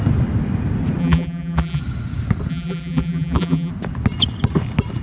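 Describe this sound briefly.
Basketballs bouncing on a court.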